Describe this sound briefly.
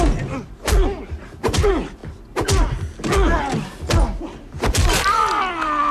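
Fist fight.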